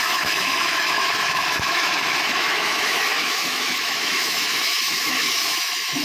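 Ginger-garlic paste sizzling in hot oil with browned cumin: a loud, steady hiss of spitting oil and steam, easing a little after about three seconds.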